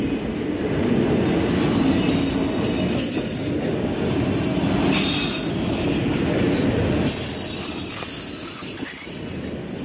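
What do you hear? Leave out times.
CSX autorack freight train rolling past close by: a steady rumble of steel wheels on rail, with short high-pitched squeals coming and going.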